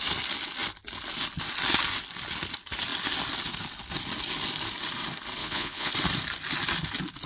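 Thin clear plastic bag crinkling and rustling continuously as it is handled and pulled off small plastic compacts, with two brief pauses, about half a second in and about two and a half seconds in.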